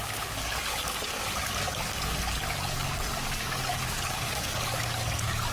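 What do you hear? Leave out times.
River water flowing steadily over rocks, an even rushing hiss.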